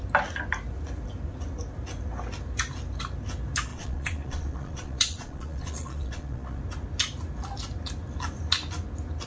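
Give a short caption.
Close-up eating sounds: chewing of dry instant noodles and fresh greens, with chopsticks and a wooden spoon clicking against the plate.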